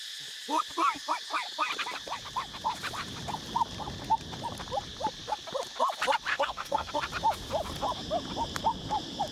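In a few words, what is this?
animal calls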